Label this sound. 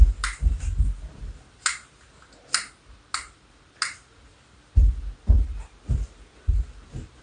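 projector torch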